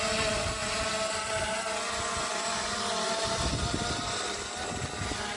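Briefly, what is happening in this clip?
Camera drone's propellers and motors whirring at a steady pitch while it hovers, picked up close by its own onboard microphone.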